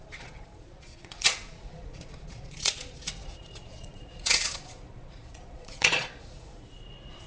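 Crisp fried rice papads being crushed and broken by hand, four sharp crunches about a second and a half apart.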